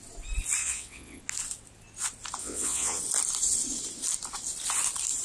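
Crackling and crunching of dry grass and dead bracken being stepped through, with two soft low thumps, one near the start and one near the end, and a few bird chirps in the background.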